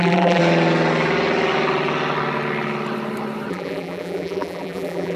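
Pitts Special S1-S biplane's 180-horsepower four-cylinder engine and propeller running at high power, heard from on board. The note is loudest about half a second in, then fades gradually as the aircraft climbs toward the vertical.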